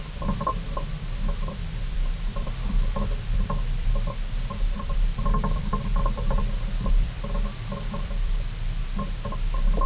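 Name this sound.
car engine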